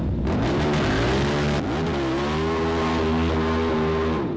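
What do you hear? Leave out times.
Motorcycle engine revving.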